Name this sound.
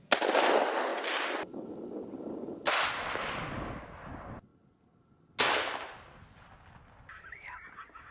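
rifle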